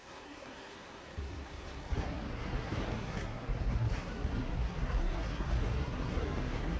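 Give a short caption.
Wind buffeting an action camera's microphone, with sea waves sloshing around an inflatable kayak.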